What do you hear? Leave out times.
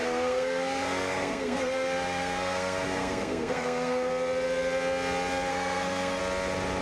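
1976 Alfa Romeo 33 SC 12's 3.0-litre flat-12 racing engine heard from the cockpit under hard acceleration.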